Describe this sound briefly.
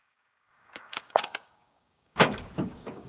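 Gear being handled and moved.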